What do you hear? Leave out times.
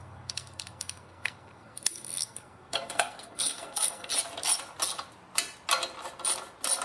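Metal clinks of a steel air filter bracket being fitted to a V-twin small engine.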